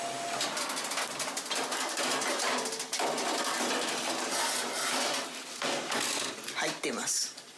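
Rinnai gas convection oven opened mid-preheat at 280°C: its fan and burner rush loudly while a hot metal baking tray inside is handled with many clicks and knocks. The sound drops off sharply near the end as the door shuts.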